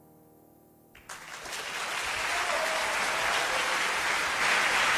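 The final chord of a grand piano dying away, then audience applause breaking out about a second in and building quickly to a steady, full level.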